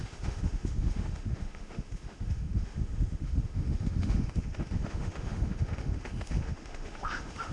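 Mountain bike descending a rough dirt trail at speed: a continuous rumble of tyres on dirt, with the bike knocking and rattling over bumps, picked up by a helmet-mounted camera with wind buffeting the microphone. A brief squeak near the end.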